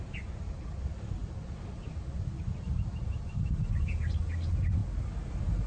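Diesel engines of an excavator and dump trucks running with a low rumble that swells about three and a half seconds in. Small birds chirp over it, including a quick run of high pips.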